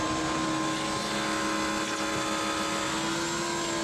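A motor starts abruptly and runs at a steady speed with a loud, high-pitched whine, its pitch creeping up slightly near the end.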